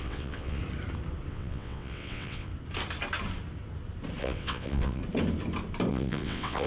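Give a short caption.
Rummaging through a dumpster of trash with a long grabber tool: plastic bags and cardboard rustling, with knocks and scrapes against the metal bin over a steady low rumble.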